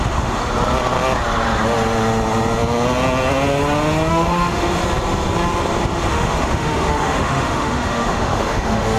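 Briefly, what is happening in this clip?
Rotax Max 125cc single-cylinder two-stroke kart engine at race pace, heard on board. Its pitch climbs on each straight and drops as the driver lifts for each corner, several times over.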